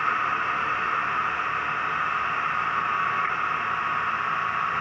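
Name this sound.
airplane engine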